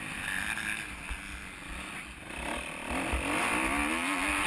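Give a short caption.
Kawasaki 250 motocross bike engine revving up and down as the throttle is worked, heard from a camera on the bike.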